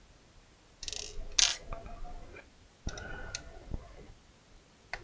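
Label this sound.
plastic case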